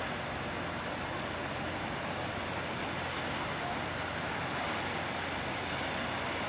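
Steady outdoor background rumble with a constant low hum, and a faint short high chirp repeating about every two seconds.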